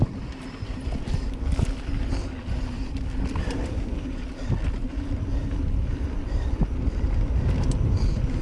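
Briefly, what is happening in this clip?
Wind buffeting the microphone and knobby tyres rumbling over a dirt trail as a mountain bike descends at speed, with scattered clicks and rattles from the bike.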